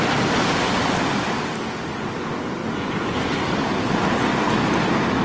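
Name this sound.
ocean surf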